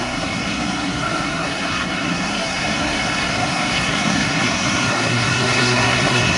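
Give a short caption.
John Deere tractor's diesel engine pulling a reversible plough through the ground.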